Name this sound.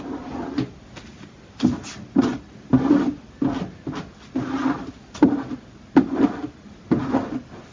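rubbing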